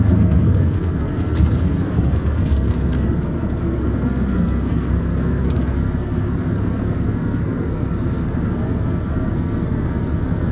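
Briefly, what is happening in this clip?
Caterpillar C13 ACERT diesel engine of a 2006 MCI D4500CL coach, heard from inside the bus.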